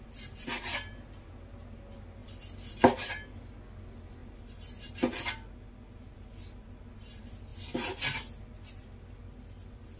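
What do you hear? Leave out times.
Chinese cleaver slicing raw pork belly into thin, wide slices on a bamboo cutting board.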